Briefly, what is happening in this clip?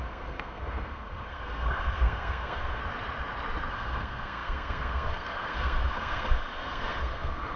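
Whitewater rapids rushing.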